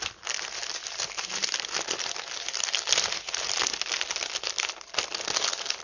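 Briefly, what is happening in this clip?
Clear plastic packaging crinkling as it is handled, in uneven bursts of rustling.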